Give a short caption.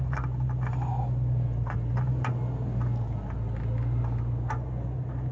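Scattered sharp clicks and light taps of a new spin-on oil filter being handled and fitted by hand to its mount, metal against metal, over a steady low hum.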